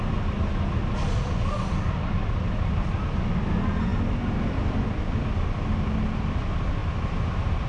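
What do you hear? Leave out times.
Vehicle engine idling close by, a steady low rumble, with street traffic around it.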